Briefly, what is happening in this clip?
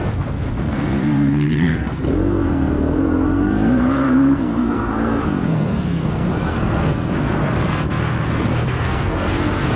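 Motocross bikes racing, their engines revving up and dropping off again and again through gear changes as they pass.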